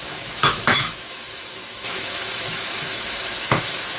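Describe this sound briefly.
Chicken karahi sizzling in a wok, a steady hiss, with sharp knocks of a knife on a wooden chopping board as coriander is cut.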